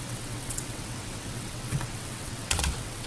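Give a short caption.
Computer keyboard keystrokes: scattered short runs of a few key presses with pauses between them, over a low steady hum.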